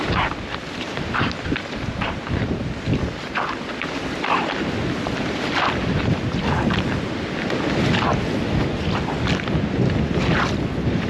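Boots splashing through shallow meltwater lying on top of thin, softening ice, about one step a second, with wind on the microphone.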